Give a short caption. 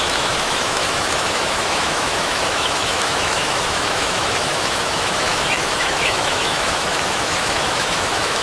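Steady, even hiss of rain blended with the boiling and steam venting of a geothermal hot spring, with a few faint bird chirps now and then.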